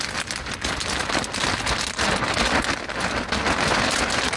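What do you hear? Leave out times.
Clear plastic zip-top bag crinkling and rustling as a knit beanie is pushed into it and the bag is handled. A continuous crackle.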